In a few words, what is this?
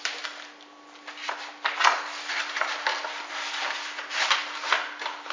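paper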